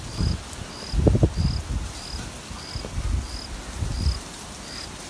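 A cricket chirping steadily, a short high chirp repeated about one and a half times a second. Irregular low thumps and rustles, loudest a little over a second in.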